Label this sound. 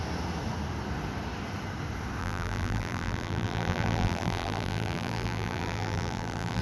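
fire engine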